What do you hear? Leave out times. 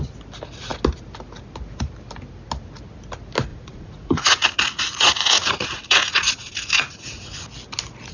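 Close-up paper-crafting sounds: scattered light taps and clicks of tweezers and paper pieces on a journal page.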